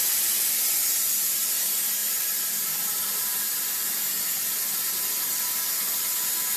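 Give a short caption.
Horizontal band sawmill cutting lengthwise through a squared timber.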